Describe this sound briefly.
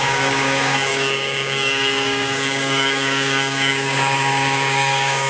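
Home-built mini CNC router milling thin plywood with a 3 mm bit: the spindle runs steadily while the axis motors drive the cut, giving a steady mix of whining tones over cutting noise.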